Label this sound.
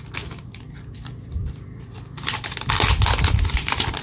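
booster pack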